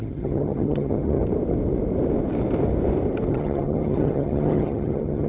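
Wind buffeting the microphone of a camera on a moving mountain bike, over the steady rumble of knobbly tyres rolling on a packed gravel trail, with a few sharp clicks.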